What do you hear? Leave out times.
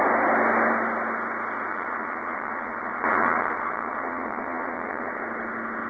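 Steady hiss and static of a recorded radio broadcast, thin and narrow like sound over a radio channel, with a faint steady hum underneath.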